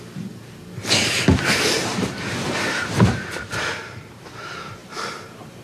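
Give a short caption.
Duvet and bedclothes rustling as people toss and turn in bed.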